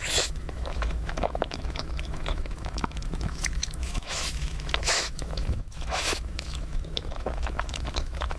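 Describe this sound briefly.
Close-miked eating of layered crêpe cake with cream filling: soft bites, chewing and sticky, wet mouth clicks and smacks, irregular throughout, over a steady low hum.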